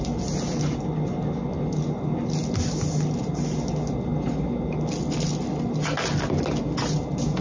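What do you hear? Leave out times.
Tarot cards being shuffled and handled by hand.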